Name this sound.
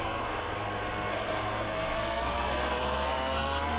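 paramotor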